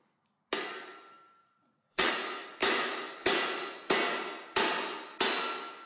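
Red-hot steel pipe rammed end-down onto a steel plate to upset it, seven metallic clangs each with a ringing tail: one strike about a second in, then six in quick succession about two-thirds of a second apart. The upsetting swells the heated section into a bamboo-style node.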